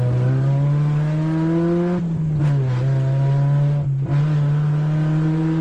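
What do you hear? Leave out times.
Engine of an off-road 4x4 heard from inside the cabin, driven hard on a dirt track: the note climbs in pitch as it accelerates and drops back at each gear change, several times over.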